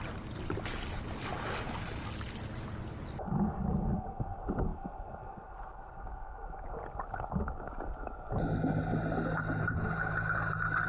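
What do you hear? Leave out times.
Underwater sound of a motorboat's engine and propeller carried through the water.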